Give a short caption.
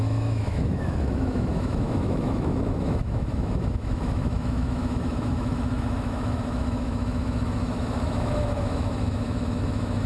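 Honda CBR sport motorcycle engine pulling away and accelerating. Its pitch climbs and drops back several times as it shifts up through the gears.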